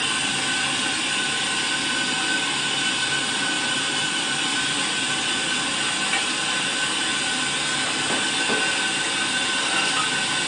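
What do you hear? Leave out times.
Bathroom tap running steadily into a sink.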